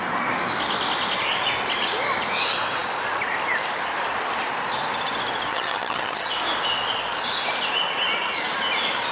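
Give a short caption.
Many small birds chirping and singing over a steady background noise.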